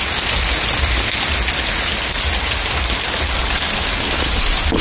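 Steady rain falling, an even hiss with scattered drips ticking, and a single short knock near the end.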